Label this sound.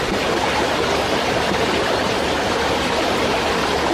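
stream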